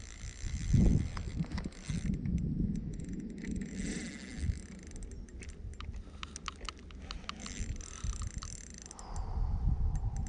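Spinning reel being wound to retrieve a lure, its gears and handle giving a run of fast light ticks, over a low rumble.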